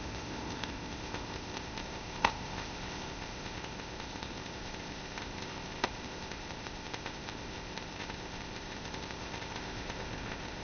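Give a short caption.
Beef roast sizzling in a hot cast-iron Dutch oven: a steady hiss with scattered sharp crackles.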